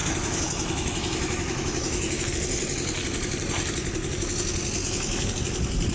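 A motor vehicle engine running steadily, a low even hum.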